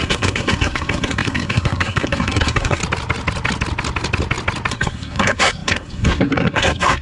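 3-ton low-profile steel floor jack being pumped to lift the car, a steady run of rapid mechanical clicks over a low hum. From about four and a half seconds in come several louder metal clanks and knocks as a steel jack stand is set under the car.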